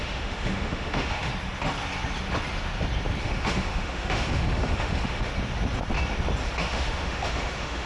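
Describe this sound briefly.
Passenger train coach wheels clattering over rail joints and yard pointwork as the train pulls out, with irregular clacks over a steady low rumble, heard from aboard the moving coach.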